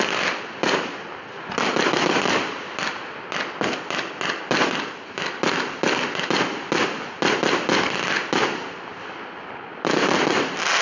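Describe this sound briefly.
A 180-shot compound firework cake (Emperor Fireworks Maximum Impact) firing.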